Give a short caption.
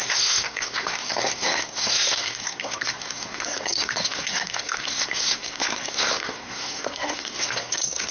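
Pug close up, making short breathy snuffles and snorts, with the metal tag on its collar clinking now and then.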